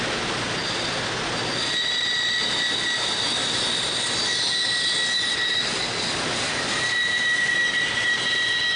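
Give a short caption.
Bandsaw running steadily, its blade cutting a laminated hardwood board.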